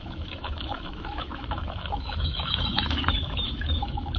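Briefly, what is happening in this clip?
Water trickling continuously, with short splashes now and then.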